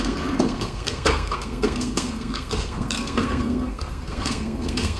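Small puppy eating from a plastic bowl on a tiled floor: irregular clicks and crunches, a few each second.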